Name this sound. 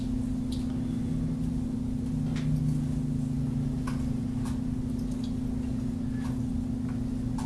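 hum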